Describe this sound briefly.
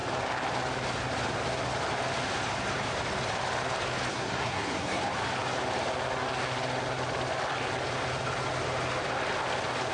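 Steady, unbroken engine drone with a constant low hum and a wash of noise over it, never changing in level.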